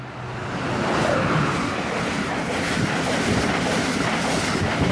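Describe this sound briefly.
Amtrak passenger train approaching and passing at speed on the near track.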